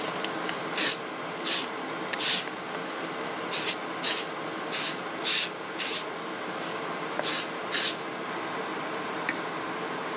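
Aerosol can of PAM avocado-oil cooking spray hissing in about ten short sprays over some seven seconds, over a steady low hum.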